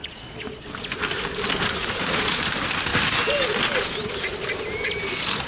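Savanna ambience: a steady high insect buzz with scattered bird calls, including two short rising-and-falling low notes a little past halfway. A brief rustling noise about two and a half seconds in is the loudest moment.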